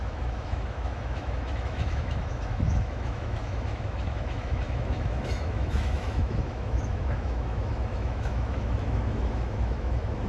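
Class 47 diesel locomotive 47449, with its Sulzer twelve-cylinder engine, running with its train. It makes a steady low rumble, with a few faint clicks from the wheels on the rails.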